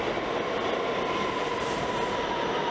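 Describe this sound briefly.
New York City Subway C train pulling into the station and stopping, with a steady rumble of wheels on rails.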